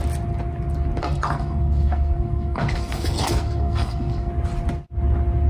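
A few light knocks and clicks as a plastic bumper spoiler piece is handled and set down on a concrete driveway, over a steady faint hum.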